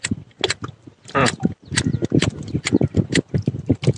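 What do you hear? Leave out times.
Irregular sharp clicks of a cigarette lighter being struck again and again to light a cigarette.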